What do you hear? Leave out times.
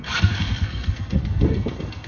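Polaris Phoenix 200 quad's small single-cylinder four-stroke engine running.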